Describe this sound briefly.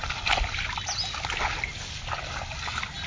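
Footsteps wading through shallow water among rice plants: irregular splashes and sloshing, over a steady low rumble.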